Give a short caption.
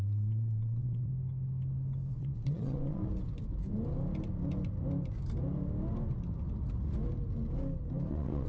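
The BMW S65 4.0-litre V8 of an E92 M3 running under throttle.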